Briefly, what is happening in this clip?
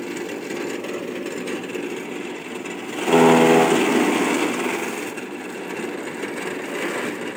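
Electric chaff cutter running, its belt-driven blades chopping grass and straw.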